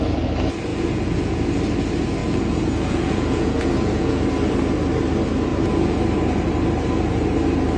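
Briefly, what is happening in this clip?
Steady low mechanical drone.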